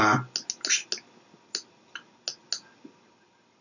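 A string of irregular sharp clicks, about eight or nine over two seconds, from a stylus tapping and dragging on a tablet as a number is written.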